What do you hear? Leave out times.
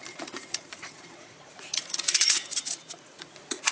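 Irregular metal clanks, clicks and rattles of a Kawasaki KDX80 dirt bike's engine, exhaust pipe and frame parts being worked loose by hand.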